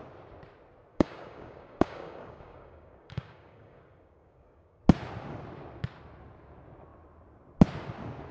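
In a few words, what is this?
fireworks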